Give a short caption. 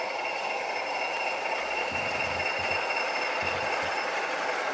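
OO gauge model diesel locomotive hauling a train of coaches along garden-railway track: the whine of its electric motor, with a constant high tone, and the running noise of the wheels on the rails, growing steadily louder as the train approaches.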